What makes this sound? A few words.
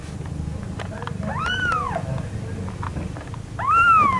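kitten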